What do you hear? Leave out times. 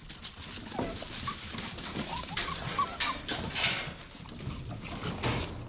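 Pit bull puppies scrambling over wooden boards, many quick clattering paw steps, with a few short squeaks in among them.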